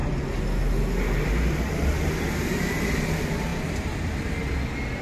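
Steady city street traffic noise: a continuous rumble of road vehicles.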